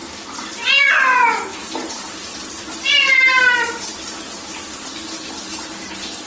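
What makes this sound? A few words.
cat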